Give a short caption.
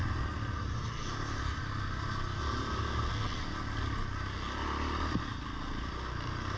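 Vintage motocross bike's engine running hard and revving up and down as it is ridden over a dirt track and up a steep hill, heard close from the bike itself.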